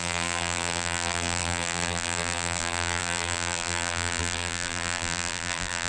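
A long string of Chinese firecrackers going off in a dense, continuous crackle. About three and a half seconds in it starts to break into separate bangs that thin out as the string burns down.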